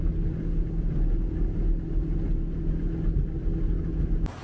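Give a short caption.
An engine running steadily with a low hum.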